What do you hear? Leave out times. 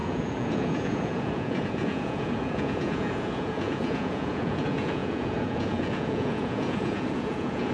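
Empty covered grain hopper cars of a long freight train rolling past at speed.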